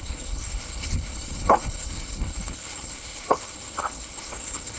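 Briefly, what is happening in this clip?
Cut sugarcane pieces being dropped one at a time into a toy dump truck's plastic bed.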